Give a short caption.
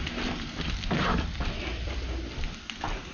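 A porterhouse steak sizzling over a charcoal grill, with metallic clicks and scrapes from a long spatula against the grate as the steak is lifted off.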